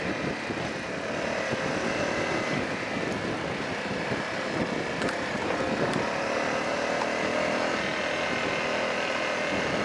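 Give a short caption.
Honda CRF250L's single-cylinder four-stroke engine running under way on a gravel road, its note climbing with the throttle and dropping back again and again as it is ridden, under a steady rushing noise.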